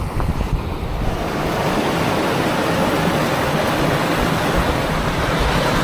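Rocky upland stream rushing over stones and small falls with a steady rush of water. Wind buffets the microphone for about the first second and a half.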